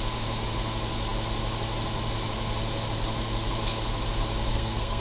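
Steady low hum with a faint hiss underneath, unchanging throughout, with a couple of faint ticks.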